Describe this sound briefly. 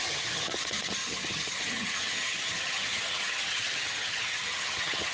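HO scale model diesel locomotive running along its track with a steady hissing whir, broken by a few sharp clicks.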